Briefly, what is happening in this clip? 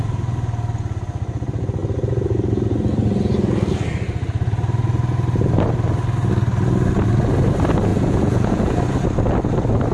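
Motorcycle engine running as the bike pulls away and rides along.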